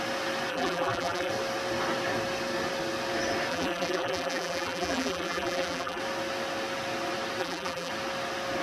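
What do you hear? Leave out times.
Electric air blower running steadily through a ribbed hose: rushing air with a steady high whine. It is blowing cold air on a preheated 3D printer bed to force the temperature down and test the printer's thermal runaway protection.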